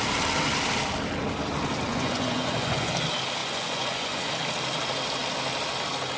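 Water jets driving a 3D-printed Pelton turbine with its generator under electrical load: a steady rushing hiss of spray with a low machine hum underneath. The high part of the hiss drops back about a second in.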